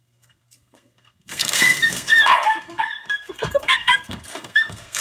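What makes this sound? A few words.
dog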